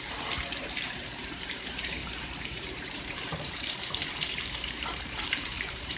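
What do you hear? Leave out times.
Salmon croquettes frying in a pan of hot oil: a steady sizzle with many small crackles and pops.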